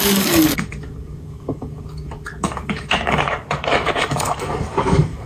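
Plastic water bottle handled: a run of small irregular clicks and crinkles as its screw cap is twisted, after about a second of loud rustling from the camera being handled. A sharper click comes near the end.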